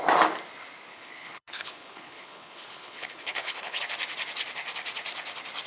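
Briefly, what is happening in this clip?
Nail file rasping quickly back and forth across the tip of a flour-built false nail extension, shaping it, in long stretches with short pauses. Before the filing starts there is a single sharp click and a short scrape.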